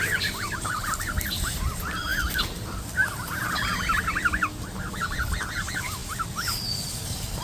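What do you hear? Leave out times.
Canada geese feeding close by, giving clusters of short, rapid low calls.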